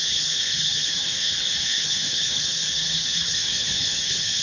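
Steady, high-pitched drone of a dense insect chorus, unbroken and even in level.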